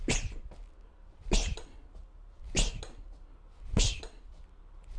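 Gloved fist punches landing on a hanging heavy bag, five in a steady rhythm about one every second and a quarter. Each thud comes with a sharp hissing exhale.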